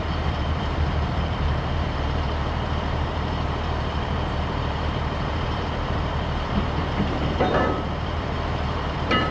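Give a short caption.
Diesel semi truck idling steadily.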